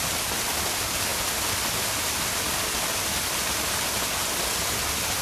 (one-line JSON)
{"title": "Selce, Slovenija - Small waterfall from Britna stream", "date": "2020-01-19 11:39:00", "description": "Small waterfall from Britna stream on path to Gregocicev waterfall. Recorded with Zoom H5 and LOM Uši Pro.", "latitude": "46.22", "longitude": "13.66", "altitude": "262", "timezone": "Europe/Ljubljana"}